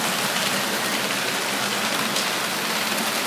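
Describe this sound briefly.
HO-scale model trains running on the layout's track: a steady rolling hiss of metal wheels on the rails with a faint electric motor hum and occasional small clicks.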